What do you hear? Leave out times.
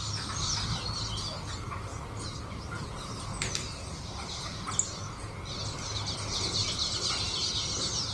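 Small songbirds at a garden feeder chirping and twittering together, a dense chorus that swells and fades in waves.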